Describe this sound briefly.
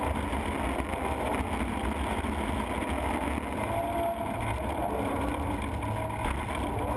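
TANA Shark 440DT waste shredder running steadily under load, its engine and cutter rotor grinding and tearing a hopper full of used tires.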